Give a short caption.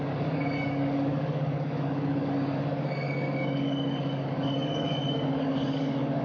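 British Rail Class 55 Deltic diesel locomotive, with its two Napier Deltic two-stroke engines, running steadily as it moves slowly along with its coaches.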